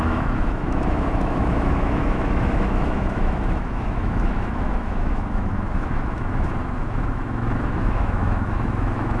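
A 1996 Yamaha XT 600 E's single-cylinder four-stroke engine running steadily as the bike rides along a trail, with a steady rushing noise over it.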